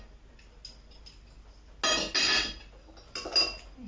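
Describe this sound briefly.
Cutlery clinking and scraping against plates and bowls while eating.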